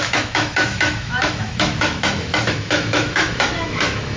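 Serving spoons clinking and scraping against metal food pots and plates in a rapid, irregular run of sharp clicks, several a second.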